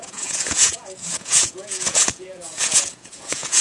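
Magic: The Gathering cards being flipped one by one through a freshly opened booster pack, a soft papery swish about every three-quarters of a second, under a faint mumbling voice.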